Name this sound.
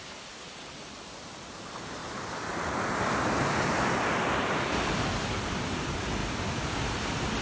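ocean waves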